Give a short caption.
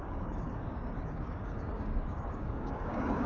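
Street traffic: vehicles passing.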